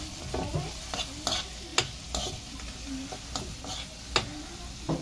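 A plastic spoon stirring grubs frying in oil in a black wok, scraping and knocking against the pan a dozen or so times over a steady sizzle.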